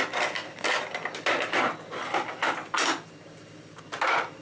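Sharpening bars clacking and knocking against each other as they are rummaged through and sorted, to find the most worn, smooth one. The knocks are irregular, with the loudest one near the end.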